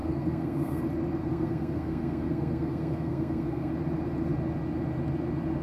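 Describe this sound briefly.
Airliner cabin noise in the climb after takeoff: a loud, steady rush of jet engines and airflow with a low hum.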